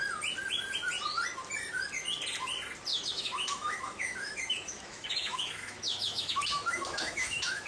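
White-rumped shama (murai batu) singing: a fast, continuous run of varied whistles, chirps and trills, loudest in the middle and near the end.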